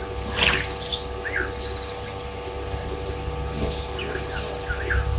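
Insects trilling steadily at a high pitch with short breaks, with scattered brief bird chirps over the top.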